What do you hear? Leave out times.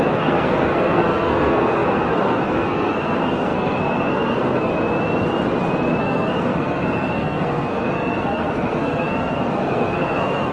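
Boeing 787-8 airliner's Rolls-Royce Trent 1000 turbofans at take-off thrust.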